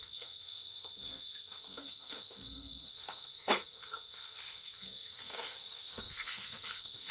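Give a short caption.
Steady outdoor chorus of insects trilling without a break.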